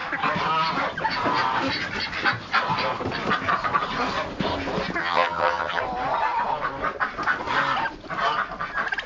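A flock of domestic ducks and geese honking and calling over one another, many short calls overlapping without a break, with chickens among them.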